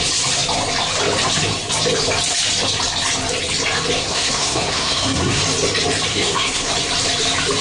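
Water spraying and splashing from a handheld shower head onto a tiled bathroom floor, with a sharper splash about two and a half seconds in.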